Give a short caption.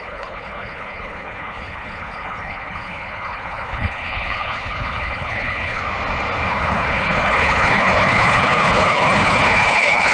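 Passenger train passing at high speed.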